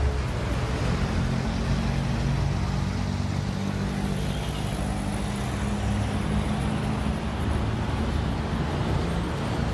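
City street traffic: car and van engines running and passing at an intersection, a steady low rumble with no break.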